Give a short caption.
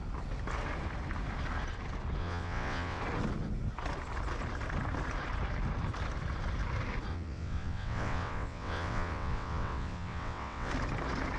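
Steady rush of wind and trail noise on a mountain biker's action camera while riding fast downhill, with brief dips here and there.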